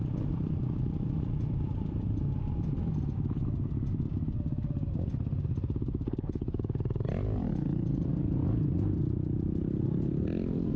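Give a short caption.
Off-road motorcycle running along a bumpy dirt trail, with short clatters and rattles from the rough ground.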